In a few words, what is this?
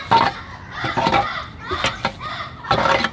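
rake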